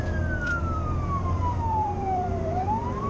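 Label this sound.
siren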